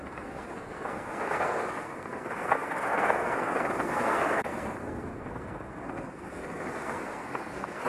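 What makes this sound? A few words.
wind noise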